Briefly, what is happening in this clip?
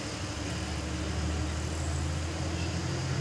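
Ashok Leyland BS6 city bus's diesel engine running under load with road and cabin noise as the bus drives through traffic, heard from beside the driver.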